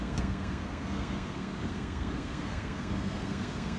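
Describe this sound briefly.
Indian Railways passenger coaches rolling past: a steady rumble of wheels on the rails with a low hum underneath and a couple of faint clicks.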